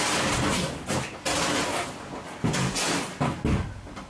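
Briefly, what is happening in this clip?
Loose metal screws rattling and clinking in a plastic box as a hand sorts through them, with small clicks as washers are fitted onto the screws.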